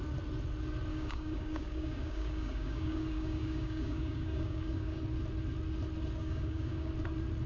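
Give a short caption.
Riding noise from an Apollo Explore electric scooter: heavy wind rumble on the handlebar-mounted camera and a steady motor whine.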